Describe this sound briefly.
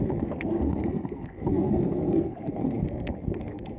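Muffled churning and gurgling of water heard through a camera held underwater, swelling and dropping unevenly as the snorkeler swims, with a few sharp knocks.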